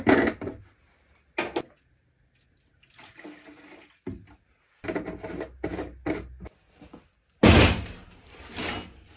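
Diesel being poured into the plastic fuel tank of a diesel air heater, with clicks and knocks as the tank and its screw cap are handled. A loud thump about seven and a half seconds in.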